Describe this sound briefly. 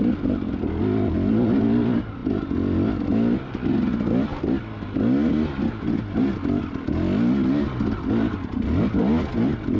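2018 Husqvarna TX300 two-stroke enduro bike engine, carbureted.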